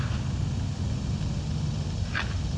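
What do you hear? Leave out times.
Long-handled loppers cutting woody blackberry floricanes.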